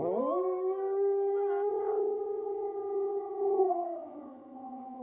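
A husky howls once. After a short pause the howl rises quickly, holds one steady pitch for several seconds, dips a little lower, and drops away near the end.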